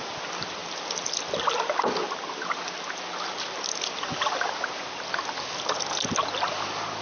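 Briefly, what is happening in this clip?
Canoe paddling.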